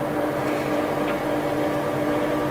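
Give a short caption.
A steady machine hum with a few fixed tones, unchanging throughout.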